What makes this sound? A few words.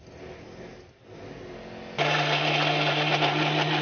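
blender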